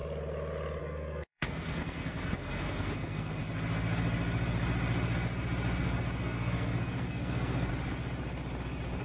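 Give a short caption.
A small single-engine bush plane's piston engine and propeller droning as it flies low past, the pitch of its drone bending as it goes by. After a sudden break the same kind of engine is heard from inside the cabin, running steadily on the approach to land.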